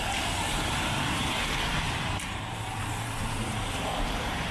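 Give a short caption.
City street traffic.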